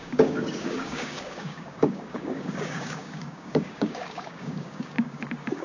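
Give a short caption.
Canoe being paddled through calm water: paddle strokes splashing and dripping, with irregular knocks of the paddle against the canoe's hull.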